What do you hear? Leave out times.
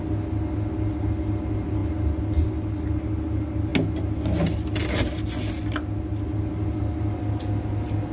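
Freezer running with a steady low hum.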